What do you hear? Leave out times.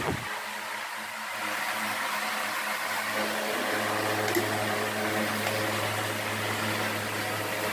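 Electric desk fans running: a steady low motor hum under the rush of the spinning blades.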